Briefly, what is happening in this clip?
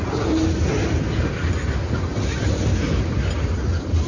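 Freight train rolling past, its wheels running on the rails in a steady rumble.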